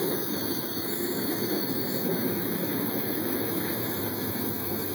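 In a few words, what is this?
freight train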